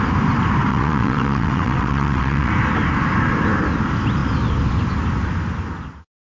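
Outdoor ambience from a camcorder's microphone: a steady low rumble with hiss, and a few faint bird chirps about two and a half to three and a half seconds in. It cuts off abruptly shortly before the end.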